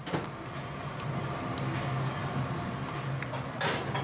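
Restaurant kitchen background noise: a steady hiss with a low hum under it, and a few short clicks, the loudest about three and a half seconds in.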